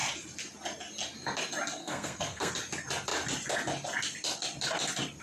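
Small spice mill being twisted to grind nutmeg over a pan: a faint, quick run of irregular clicks and rasps.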